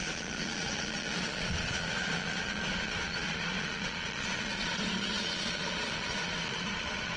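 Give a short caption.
Rental go-kart engines idling in a queue, a steady drone throughout, with indistinct voices over it.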